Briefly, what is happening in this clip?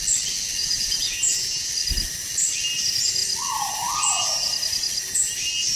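Forest insect chorus, high and shrill.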